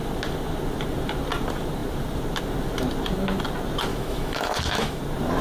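Scattered light clicks and rustles of charging cables being handled and plugged into the USB ports of a small phone charger, a few clicks bunched together about four and a half seconds in, over steady low room noise.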